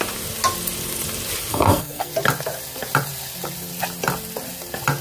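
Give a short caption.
A wooden spatula stirs and scrapes onions and turmeric powder frying in a non-stick pot, over a light sizzle. Scattered short knocks and scrapes come as the spatula strikes the pan.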